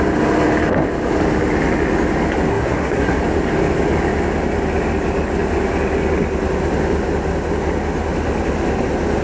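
Steady driving rumble of a Suburban flat-towing a Jeep Wrangler on a tow bar, heard at the rear hitch, with one sharp knock about half a second in.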